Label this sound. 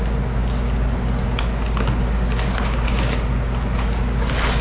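plastic bag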